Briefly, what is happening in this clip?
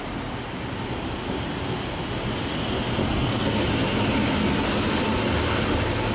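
A diesel passenger train pulling into the station, its noise building as it comes in, with high squealing as it slows.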